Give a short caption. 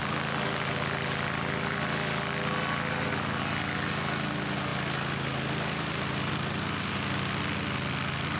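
A 60-inch zero-turn riding mower running steadily while cutting grass, its engine pitch shifting slightly as it works.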